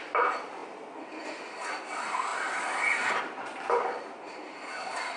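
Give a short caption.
Homemade drawknife, made from old planer blades, shaving a wooden pole.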